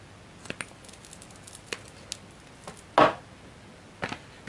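Handling noise of small objects being picked up and put down: scattered light clicks and taps, with one sharp knock about three seconds in.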